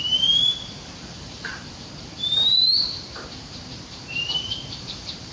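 A bird calling: three short rising whistled notes about two seconds apart, the middle one loudest, followed near the end by a quick run of faint ticks.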